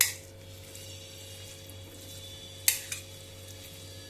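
A cooking spoon stirring okra through a thick masala gravy in a pan, knocking sharply against the pan twice, about a quarter second in and near three seconds, over a faint sizzle and a steady low hum.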